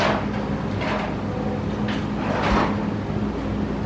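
Tableware being handled: a few brief scrapes and light knocks, the loudest with a soft thump about two and a half seconds in, over a steady low hum of the room.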